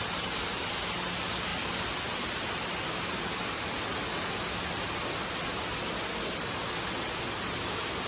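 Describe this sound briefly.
A steady, even rushing noise that does not change.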